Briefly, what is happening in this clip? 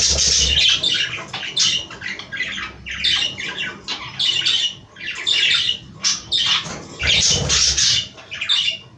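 A flock of pet budgerigars chirping and chattering in their cage.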